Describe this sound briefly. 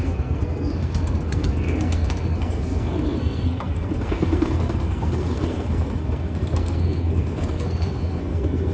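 A flock of domestic racing pigeons cooing together, with scattered bursts of wing flapping as they bathe. A steady low hum runs underneath.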